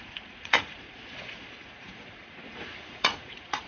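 A spatula stirs fried pork pieces in a pan of simmering sauce, with a soft sizzle underneath as the sauce cooks down into the meat. There are sharp clacks of the spatula against the pan about a second in and twice near the end.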